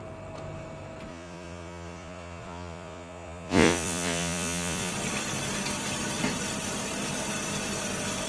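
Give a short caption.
Automatic metal band saw cutting a solid round steel bar with coolant flowing.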